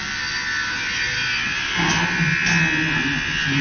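Electric beard trimmer running with a steady buzz while trimming a beard. A low voice joins it about halfway through.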